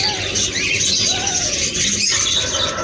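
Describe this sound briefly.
Small birds chirping: many short, high chirps overlapping without a break.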